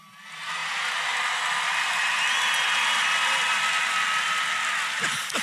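Live audience applauding and cheering, with a few whistles and whoops. It swells in within the first second, holds steady, and dies away near the end.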